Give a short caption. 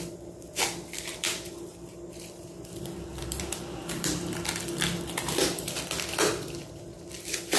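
Clear plastic wrap crinkling and tearing in irregular crackles as it is pulled off a packaged flower-shaping mold by hand.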